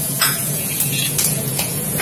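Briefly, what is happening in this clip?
Cumin seeds sizzling in hot oil in a kadai.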